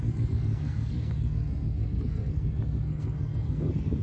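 Motorcycle engine running at low revs, a steady low rumble.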